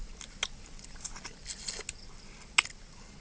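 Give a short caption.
Mouth sounds of two people eating sour lemon slices: scattered small wet clicks and smacks of biting and sucking on the lemon, over a low steady rumble.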